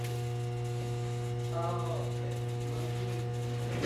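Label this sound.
fire alarm panel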